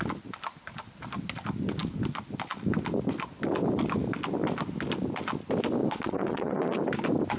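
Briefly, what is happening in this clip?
Horse's shod hooves clip-clopping on a paved driveway at a brisk, even gait, the strikes growing louder and clearer as the horse comes closer. An uneven low rushing noise swells and fades underneath.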